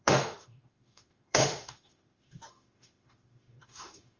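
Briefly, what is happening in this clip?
Meat cleaver chopping raw chicken on a wooden cutting board: a long series of sharp, irregular chops, some in quick runs of two or three.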